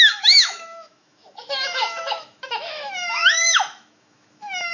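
A toddler's excited high-pitched squeals and shrieks, in several short bursts with brief gaps, the pitch sweeping up and down.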